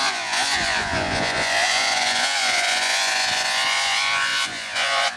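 RCMAX 80cc two-stroke gas engine of a 1/5-scale RC monster truck revving hard, its pitch rising and falling as the throttle is worked. Near the end it breaks into short bursts of throttle.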